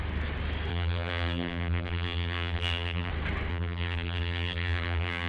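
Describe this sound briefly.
Steady low hum and rushing mechanical noise of a farrowing shed.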